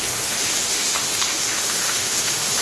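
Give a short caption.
Heavy rain on a gas station canopy, with streams of runoff pouring off the canopy edge and splashing onto the wet pavement.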